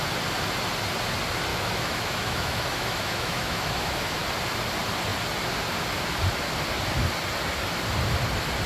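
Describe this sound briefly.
Steady rushing of a waterfall and the creek running through the tunnel.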